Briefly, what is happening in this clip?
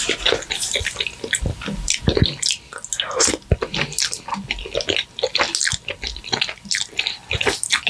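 Close-miked eating of creamy fettuccine alfredo.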